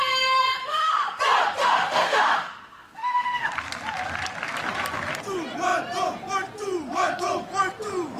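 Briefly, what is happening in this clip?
Many trainees shouting together in unison during a military martial-arts drill, a dense mass of loud voices.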